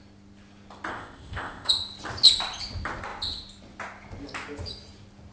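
Table tennis ball being hit back and forth in a doubles rally: a run of about ten sharp, ringing clicks of ball on paddle and table, two or so a second.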